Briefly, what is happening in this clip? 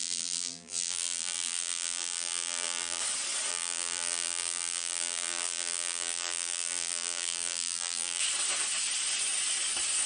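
Lotos LTP8000 plasma cutter cutting quarter-inch steel at 70 amps.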